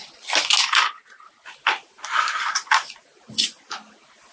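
Clear plastic blister packaging being peeled and pulled away from its cardboard backing, crinkling and crackling in short, irregular bursts.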